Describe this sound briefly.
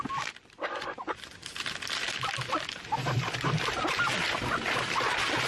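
Hens clucking while a sack of pine wood shavings is emptied onto the coop floor, the shavings and the sack rustling in repeated bouts.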